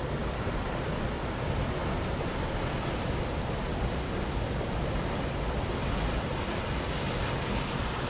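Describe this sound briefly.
Loud, steady rushing of a strong, heavy-flowing waterfall.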